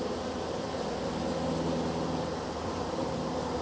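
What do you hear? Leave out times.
A honey bee swarm buzzing: a steady hum of many bees together, making a lot of noise as the swarm moves into a nuc box.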